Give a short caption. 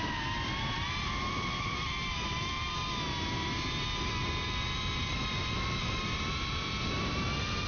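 FPV quadcopter's brushless motors whining, heard from the onboard GoPro, over wind rushing across the microphone.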